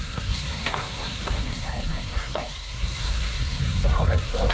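Shrimp and oysters sizzling in a hot pan as they are stir-fried, with a utensil clicking against the pan several times, over a strong low rumble.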